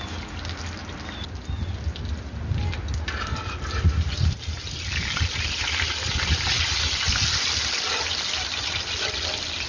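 Oil sizzling steadily in a cast iron frying pan with shrimp fritters frying in it, the sizzle swelling about halfway through. A few knocks and bumps come first, the loudest about four seconds in.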